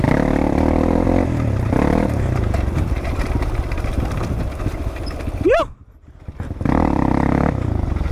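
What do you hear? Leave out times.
Dirt bike engine running while descending a rocky track, its revs rising and falling repeatedly as the throttle is blipped and let off.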